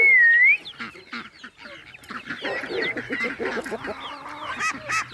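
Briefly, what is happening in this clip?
A large free-range flock of chickens clucking and squawking without pause.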